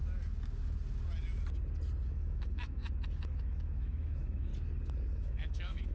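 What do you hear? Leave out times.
Loud, steady low rumble on the deck of a fishing boat at sea, with a few sharp clicks over it.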